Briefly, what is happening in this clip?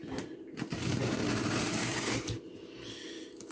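A knife slitting the packing tape on a cardboard box.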